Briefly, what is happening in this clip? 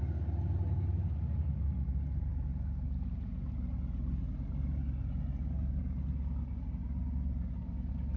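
Speedboat engine running at low speed with a deep, steady note as the boat pulls away.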